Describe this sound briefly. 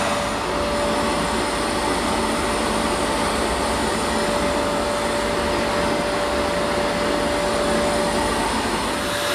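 Vax Platinum Power Max carpet washer switched on with its pre-treatment wand fitted.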